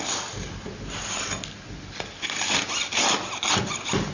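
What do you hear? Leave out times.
Knife sawing down through a baked ring cake, with uneven rasping strokes as the blade cuts the crust and scrapes the wooden board.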